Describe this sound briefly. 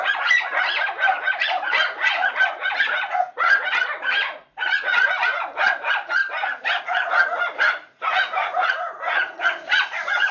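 Several miniature schnauzers barking loudly and without let-up, their barks overlapping, at someone arriving home at the front door.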